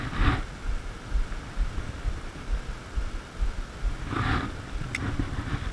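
Low, uneven rumble of wind buffeting a body-worn camera microphone, with two short sharp clicks, one soon after the start and one about five seconds in.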